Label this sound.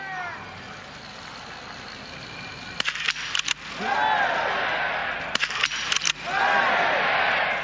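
rifle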